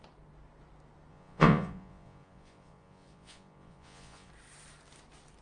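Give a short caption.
Unpacking a 3D printer.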